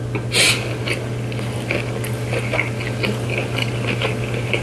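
A person chewing a mouthful of food, soft mouth clicks throughout, with one louder noise about half a second in.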